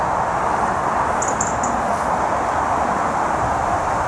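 Steady rushing outdoor noise, with a small bird giving three quick high chirps about one and a half seconds in.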